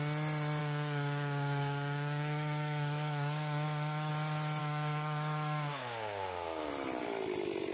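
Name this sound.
chainsaw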